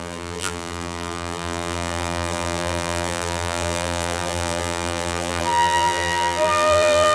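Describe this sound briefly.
Inside the cab of the SM42 diesel shunter: the locomotive's running noise building up steadily.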